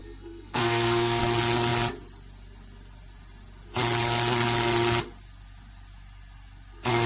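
HAE P008 pneumatic dot-pin marking machine's pin hammering rapidly into a steel flange, heard as a loud buzz. It comes in three bursts of about a second and a half, each burst stamping one character, with quieter pauses between characters.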